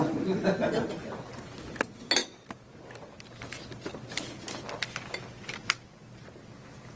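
Scattered light clinks and knocks of glassware and dishes on a table, a dozen or so over a few seconds, stopping about six seconds in.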